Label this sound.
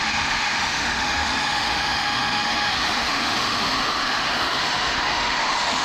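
diesel railcar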